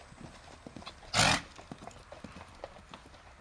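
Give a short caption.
Hoofbeats of a horse cantering on a sand arena, in a steady rhythm, plainest in the first part.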